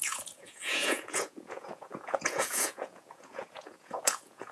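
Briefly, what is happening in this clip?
Close-miked eating of spicy stir-fried tofu in thick sauce: wet chewing, lip smacks and many short clicks.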